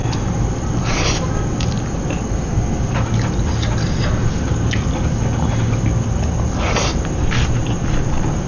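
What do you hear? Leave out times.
Veg biryani being mixed with curd by hand in a foil tray and eaten with the fingers: scattered small clicks and crinkles from the rice and foil, with chewing between mouthfuls.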